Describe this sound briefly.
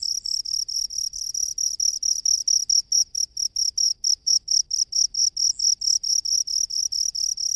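Male field cricket singing at the mouth of its burrow in dry rice-field soil.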